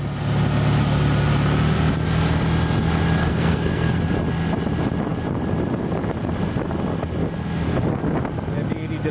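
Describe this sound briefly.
Motorcycle engine running while being ridden, heard from the rider's seat.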